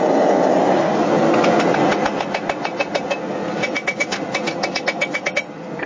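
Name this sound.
hammer on anvil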